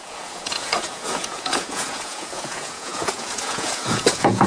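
Footsteps on a stone path, then a rapid run of knuckle knocks on a wooden door, about five a second, starting near the end.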